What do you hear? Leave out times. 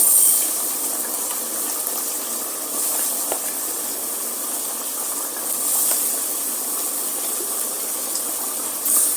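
Curry sizzling steadily in a pressure cooker on a gas flame as slices of tinda (round gourd) are dropped in and turned with a wooden spoon.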